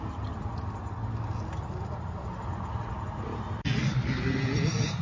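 A steady low rumble, then an abrupt cut about four seconds in to louder dirt bike engines running on a motocross track.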